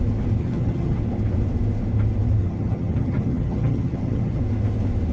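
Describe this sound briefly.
Combine harvester running, heard from inside the cab: a steady low engine and machinery drone with a faint high whine.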